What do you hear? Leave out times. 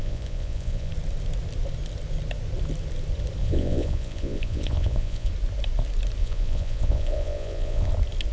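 Underwater ambience picked up by a submerged camera: a steady, muffled low rumble of moving water with scattered faint clicks and crackles.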